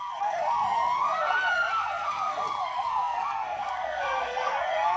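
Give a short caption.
Several police car sirens sounding at once, slow rising-and-falling wails overlapping fast yelps.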